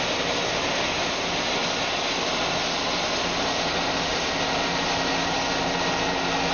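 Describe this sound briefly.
John Deere CTS combine harvester running under load while cutting and threshing winter barley: a steady, unbroken mix of engine and threshing machinery noise with a constant hum.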